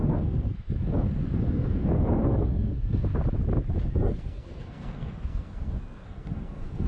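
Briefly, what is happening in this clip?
Wind buffeting the microphone of a skier's camera during a fast descent, with skis scraping through chopped-up snow in repeated surges as the skier turns.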